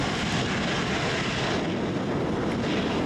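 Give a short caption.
Japan Airlines Boeing 787's twin jet engines at takeoff thrust during the takeoff roll: loud, steady engine noise with a steady tone running through it.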